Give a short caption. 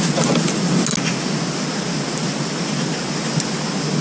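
Small, irregular metallic clicks and taps from a screw extractor being turned by hand in a stripped steering-wheel hub bolt.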